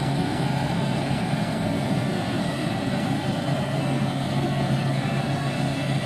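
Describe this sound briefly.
New Holland CX8070 combine harvester running steadily while cutting barley: its engine and threshing machinery make a constant low drone with steady high whining tones over it.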